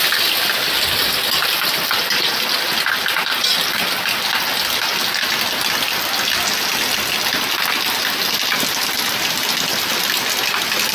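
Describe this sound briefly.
Shakkarpara dough pieces deep-frying in hot oil in a kadhai: a steady, dense sizzle full of small crackles, which the cook puts down to the rain. Rain falling is mixed in with it.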